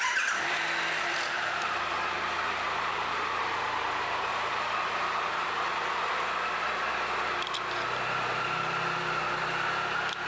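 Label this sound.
motorcycle engine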